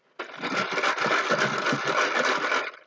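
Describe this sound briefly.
A deck of tarot cards being shuffled rapidly.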